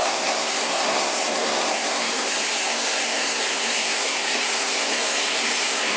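Maltese ground fireworks (ġigġifogu): banks of spinning fire wheels hissing loudly and steadily as they spray sparks.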